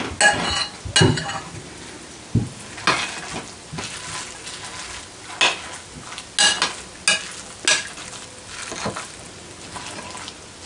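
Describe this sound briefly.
Metal spoon clinking and scraping against a ceramic casserole dish while stirring moist torn injera. The strokes are irregular sharp clinks.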